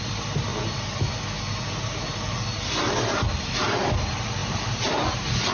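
Vacuum cleaner running with its crevice tool: a steady motor hum under rushing suction air. About halfway through, the air noise starts rising and falling over and over.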